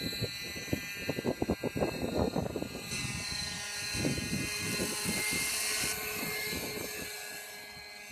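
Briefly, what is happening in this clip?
Radio-controlled scale BO 105 model helicopter flying, its rotor and drive giving a steady high-pitched whine.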